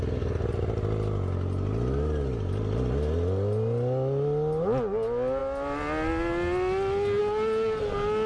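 Stunt motorcycle's engine revving and accelerating: the pitch dips and comes back around two and a half seconds in, flicks up and down once about four and a half seconds in, then climbs steadily as the bike speeds up.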